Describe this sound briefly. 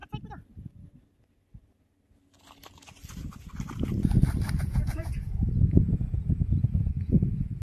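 Low rumbling wind and handling noise on a hand-held microphone.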